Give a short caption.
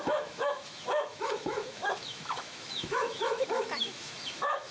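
Young children's high voices calling out and laughing in short excited bursts.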